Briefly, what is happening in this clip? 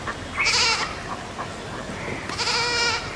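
A goat bleating repeatedly.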